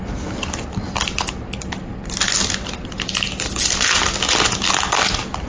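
Foil Yu-Gi-Oh! booster-pack wrapper crinkling as it is handled, in a few faint ticks at first, then a busier run of crackling over the second half.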